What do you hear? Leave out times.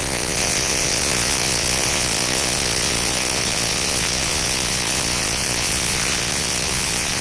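Steady rushing of the Parvati River, a fast white-water mountain river.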